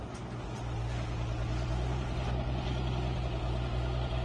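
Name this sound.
tractor engine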